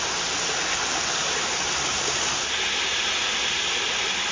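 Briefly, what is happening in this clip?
Forest stream running over rocks: a steady rush of water that changes in tone a few times.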